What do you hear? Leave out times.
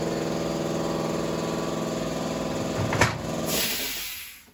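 Air compressor running steadily with a droning hum.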